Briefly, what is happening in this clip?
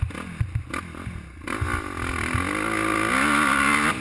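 Suzuki dirt bike engine being ridden hard on a motocross track, its pitch repeatedly climbing under throttle and dropping as the rider shifts and backs off.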